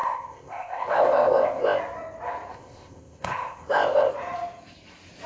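Dogs barking in short bursts, a few barks at a time with pauses of a second or so between.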